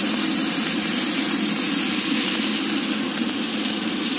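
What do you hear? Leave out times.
Thick top sirloin steak sizzling steadily as it sears in a very hot, smoking pan.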